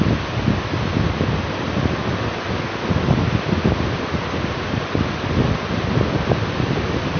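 Low, uneven rumble of air noise buffeting the microphone, pulsing in strength.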